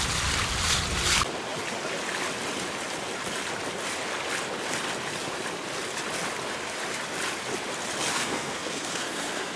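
Wind buffeting the microphone over choppy sea. About one and a half seconds in it cuts to a quieter, steady hiss of wind and waves.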